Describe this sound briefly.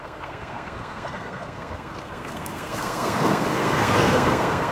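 Sea waves breaking on a beach.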